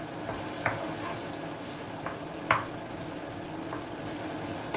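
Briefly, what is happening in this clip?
Chopped onions sizzling in oil in a frying pan while being stirred, the stirring utensil knocking against the pan a few times.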